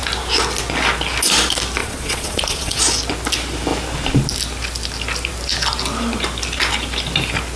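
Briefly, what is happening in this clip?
A person chewing and biting crab meat close to the microphone, with wet mouth sounds and scattered sharp clicks and crackles.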